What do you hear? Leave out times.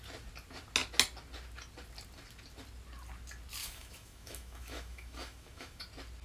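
Crisp chewing and crunching of battered, deep-fried vegetable tempura: a run of small crackles.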